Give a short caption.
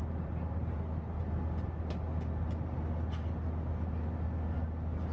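Steady cabin noise of an Airbus A319 airliner in flight: a constant roar with a strong low hum.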